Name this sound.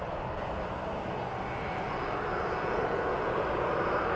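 jet airliner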